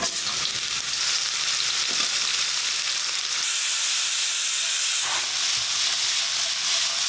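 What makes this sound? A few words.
stir-frying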